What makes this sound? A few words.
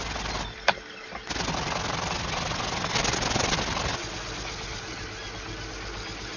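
whetstone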